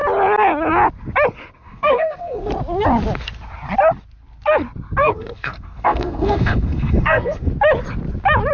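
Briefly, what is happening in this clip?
A dog barking and yelping over and over in short, high calls, some drawn out into whines that rise and fall, over a low rumble on the microphone.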